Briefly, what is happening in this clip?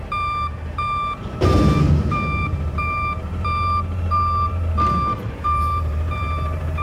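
Wayne front-loader garbage truck running.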